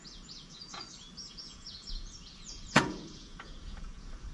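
Latch of a Ventrac 4520 tractor's air filter cap being worked shut: one sharp loud click about three seconds in, with a couple of fainter clicks around it. Small birds chirp through the first half.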